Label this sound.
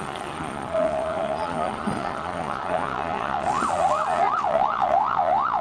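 fire engine siren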